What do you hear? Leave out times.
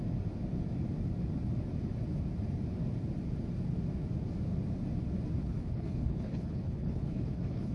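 Steady low rumble of a Boeing 787-9's Rolls-Royce Trent 1000 turbofan engines and rushing air, heard inside the passenger cabin during the climb after takeoff.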